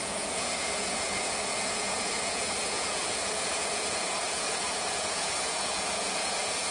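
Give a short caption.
Airbus A320neo's CFM LEAP-1A turbofan engines at taxi thrust as the airliner rolls past: a steady jet hum with faint whining tones over an even rush of noise.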